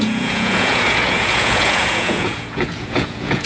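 Construction-site noise: a steady rushing sound for about two and a half seconds, then a few sharp knocks near the end.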